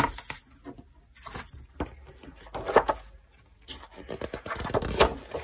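Hardcover picture book being opened and its pages turned by hand: a few soft paper swishes and light taps of the cover and pages.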